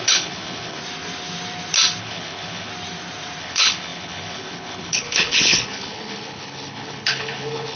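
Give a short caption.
Tin snips clicking as they cut sheet metal.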